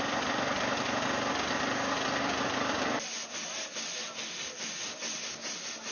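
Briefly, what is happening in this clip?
Showman's steam traction engine running in place to drive its dynamo, its exhaust beating out a steady, quick rhythm of hissing chuffs.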